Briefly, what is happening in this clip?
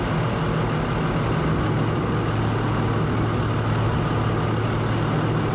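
Ruston Bucyrus 22RB dragline's engine running steadily, heard loud from inside the machinery house beside the winch drums.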